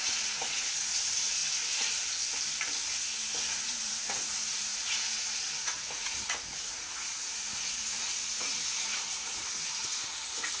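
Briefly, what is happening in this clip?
Diced pork sizzling steadily as it fries in hot oil in a skillet.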